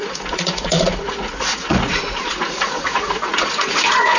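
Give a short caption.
Water poured off soaked seeds from a plastic basin into another container.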